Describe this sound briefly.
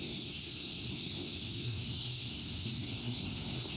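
Steady, high-pitched drone of a summer insect chorus, continuous and unchanging.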